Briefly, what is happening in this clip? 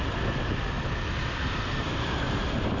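Riding a motorcycle through city traffic: a steady rush of engine, wind and road noise.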